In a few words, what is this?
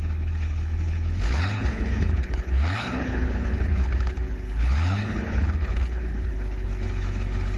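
car exhaust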